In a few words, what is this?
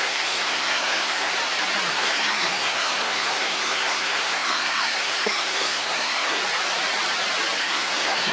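rain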